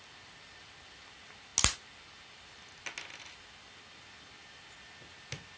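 Plastic K'nex pieces clicking as they are snapped together: one sharp snap about one and a half seconds in, a quick run of lighter clicks a second later, and another click near the end.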